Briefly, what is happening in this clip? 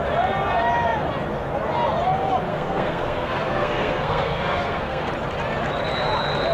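Football game crowd noise.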